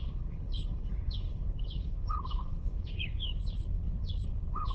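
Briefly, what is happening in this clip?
Birds calling in the surrounding scrub.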